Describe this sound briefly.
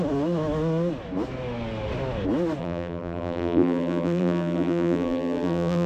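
1996 Honda CR250's single-cylinder two-stroke engine pulling hard on a motocross track, its revs climbing and falling several times as the rider shifts and briefly rolls off the throttle.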